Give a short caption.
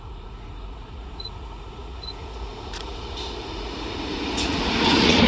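Express passenger train passing close at speed: faint as it nears.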